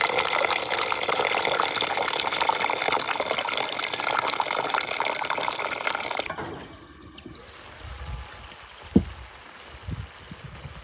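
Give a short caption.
Water poured in a steady stream from a stainless steel pot into a plastic bucket, splashing continuously: draining the cooking water off boiled cauliflower.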